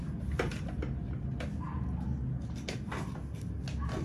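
A low, steady hum with scattered faint clicks and light knocks, a few each second.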